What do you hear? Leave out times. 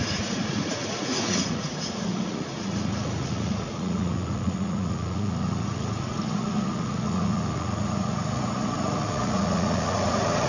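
Freight wagons, flat wagons and tank wagons, rolling past on the rails, their wheel noise thinning out as the train draws away.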